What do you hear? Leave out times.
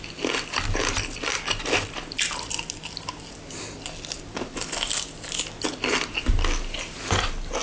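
A person biting and chewing crispy fried chicken, with irregular crunches of the breaded coating and chewing between them.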